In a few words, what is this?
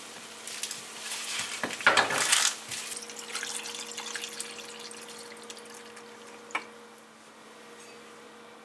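frying food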